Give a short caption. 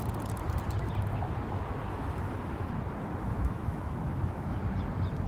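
Steady low outdoor background rumble, rising and falling a little in level.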